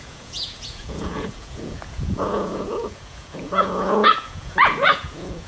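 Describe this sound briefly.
Puppies play-fighting: a steady stream of small growls and grumbles broken by short, sharp high-pitched yips and barks.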